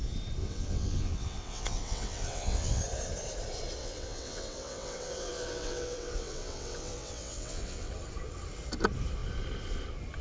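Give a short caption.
Twin 64 mm electric ducted fans of an Arrows F-15 RC jet whining in flight, the pitch rising and falling as it makes two passes, over low wind rumble on the microphone.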